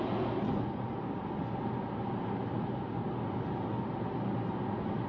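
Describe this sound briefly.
Steady road and engine noise inside a moving car's cabin.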